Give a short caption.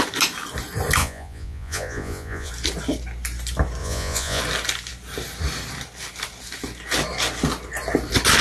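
Chewing and biting of a shawarma wrap.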